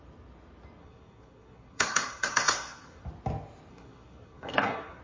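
Glass jar and utensil clatter on a kitchen counter: a quick run of sharp clinks about one and a half seconds in, a dull thump about a second later, and a brief scraping clatter near the end.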